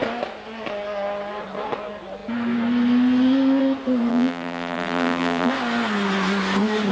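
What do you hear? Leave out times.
Rally car engine running hard at high revs.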